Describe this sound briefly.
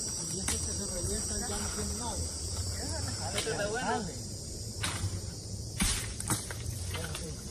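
Insects buzzing steadily at a high pitch. Faint distant voices can be heard.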